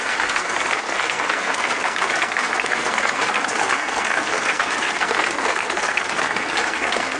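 A large crowd applauding: dense, steady hand-clapping from many people.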